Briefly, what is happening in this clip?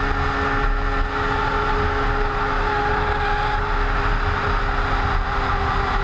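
Snowmobile engine running at a steady high pitch while the sled skims across open water at speed.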